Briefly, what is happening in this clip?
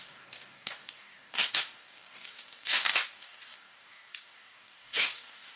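A large cardboard shipping box and its plastic wrapping being cut and torn open.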